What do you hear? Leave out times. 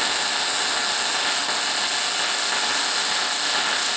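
Electric arc welding on a steel frame.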